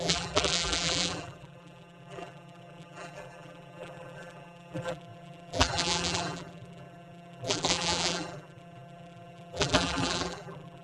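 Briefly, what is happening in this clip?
MIG welder laying a run of short spot welds on a sheet-steel patch.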